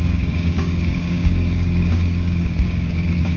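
Single-engine Cessna's piston engine and propeller running at steady high power in the climb just after takeoff, a loud, even drone, with wind rushing over the outside microphone.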